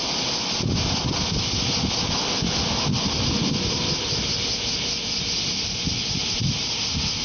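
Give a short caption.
A steady, high-pitched drone of summer cicadas in the surrounding trees.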